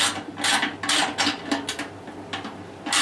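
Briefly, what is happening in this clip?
Hand tool worked back and forth on the spider bolts of a stainless-steel washing-machine drum.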